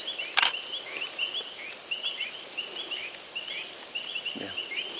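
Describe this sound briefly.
Night-time chorus of insects chirping rapidly and steadily, over a continuous high-pitched trill.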